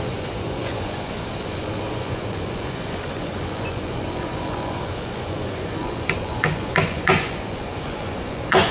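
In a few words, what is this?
hammer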